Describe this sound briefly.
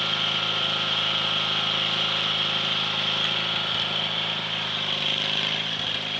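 Lawn tractor's small engine running steadily as the tractor spins its chained rear wheels through mud and snow, its level swelling and easing slightly now and then.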